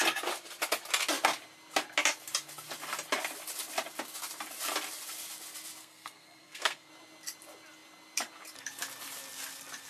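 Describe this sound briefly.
Clicks and knocks of a plastic tool case being opened and a chisel bit being fitted into a hammer drill.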